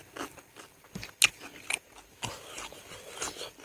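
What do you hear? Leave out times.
Close-miked eating sounds of a man eating chicken curry and rice by hand.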